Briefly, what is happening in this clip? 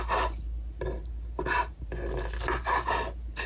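Chef's knife chopping a rolled thin egg omelette on a wooden cutting board: repeated sharp knocks of the blade on the board.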